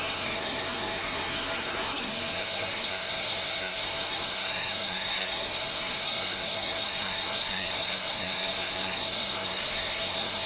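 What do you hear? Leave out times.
Blade 400 electric RC helicopter's motor, gears and rotor whining loudly and steadily, picked up by the onboard camera's microphone. The pitch holds mostly steady, with small shifts, over a rushing noise.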